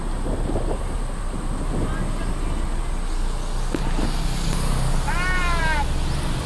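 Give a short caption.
A steady low rumble.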